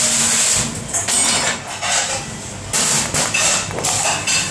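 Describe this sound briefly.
Commercial pre-rinse spray valve spraying water onto plates in a dish rack.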